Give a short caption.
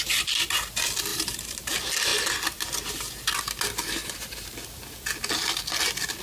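Scissors cutting construction paper.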